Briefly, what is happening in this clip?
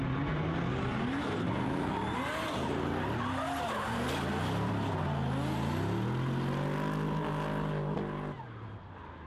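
Two drift cars' engines revving hard, rising and falling in pitch over and over, with tyres skidding through a tandem drift run.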